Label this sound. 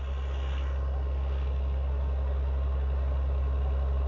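drilling rig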